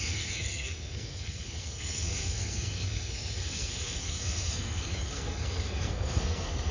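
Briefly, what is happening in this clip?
Double-stack intermodal freight train rolling past: a steady low rumble of steel wheels on rail, with thin, high-pitched wheel squeal tones above it.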